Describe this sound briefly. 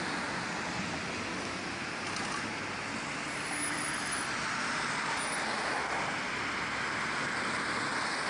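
City traffic: cars passing one after another over a steady traffic hum, each swelling and fading.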